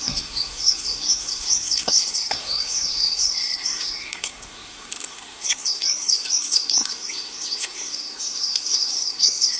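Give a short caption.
Birds chirping in fast, repeated phrases, with scattered light clicks and taps from hands working at the table.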